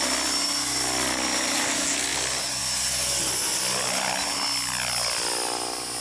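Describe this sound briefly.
Align T-Rex 550E electric RC helicopter in aerobatic flight: a high motor and rotor whine with blade noise rising and falling in pitch as the rotors load and unload. It fades as the helicopter climbs far away.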